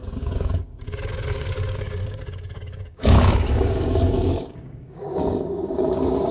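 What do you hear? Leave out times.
A large animal roaring and growling in a run of about five long, rough calls with short breaks between them.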